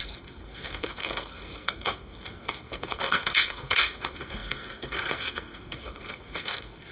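Plastic Blu-ray cases being handled: scattered clicks and snaps, the loudest a little before and about three and a half seconds in, with some soft rustling near the end.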